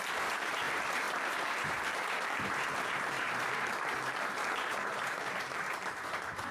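Audience applauding, many hands clapping steadily and tapering off near the end.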